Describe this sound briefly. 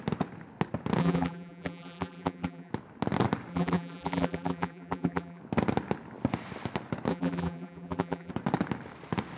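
Fireworks display.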